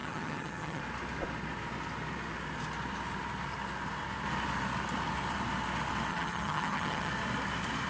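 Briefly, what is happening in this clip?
Maxxi Bimo Evo Xtreme rice combine harvester's diesel engine running steadily as the tracked machine crawls down loading ramps off a tow truck.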